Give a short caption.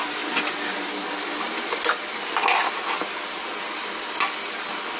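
Steamed rice flour being tipped out of a cloth into a steel bowl: a few sharp clicks and knocks against the bowl.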